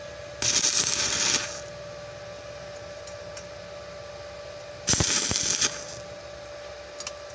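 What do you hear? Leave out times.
Stick (arc) welding on steel pipe.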